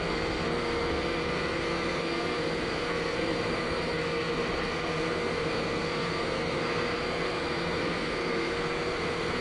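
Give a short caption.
A small camera drone's electric motors and propellers humming steadily, heard through the drone's own microphone.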